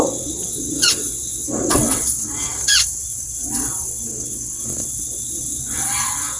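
Two loud, short squeaks, each sliding steeply down in pitch, about two seconds apart, over a steady high-pitched drone.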